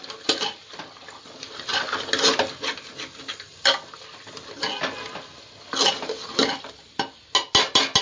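Metal ladle stirring and scraping thick mutton masala round a metal pot in irregular strokes, the masala sizzling in the oil. Near the end comes a quick run of sharp metal knocks against the pot.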